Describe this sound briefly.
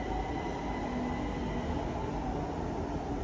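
BTS Skytrain electric train running at an elevated station platform: a steady rumble of wheels on rail.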